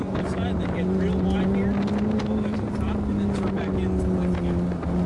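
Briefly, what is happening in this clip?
Ferrari F430's 4.3-litre V8 engine driving under way, heard from inside the open-top cabin.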